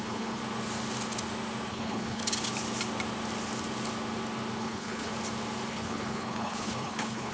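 Steady low background hum, with a few faint light clicks about two and a half seconds in as the MDF gear plate is handled.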